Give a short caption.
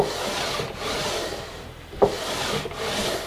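A tight-fitting wooden drawer slid in and out of its cabinet opening again and again, wood rubbing on wood in repeated strokes. The drawer is still a bit snug.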